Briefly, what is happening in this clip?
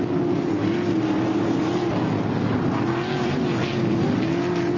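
Pack of winged dirt-track sprint cars racing, their V8 engines giving a continuous loud drone whose pitch rises and falls as they lap.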